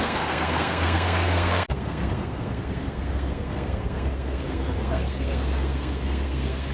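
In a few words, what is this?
motorboat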